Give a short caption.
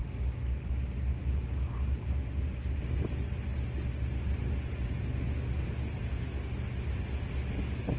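The Garinko-go III icebreaker's engine and drive droning in a steady low rumble as the boat pushes slowly through drift ice.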